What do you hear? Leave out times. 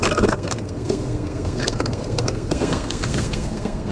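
A plastic bag rustling and crinkling as it is handled.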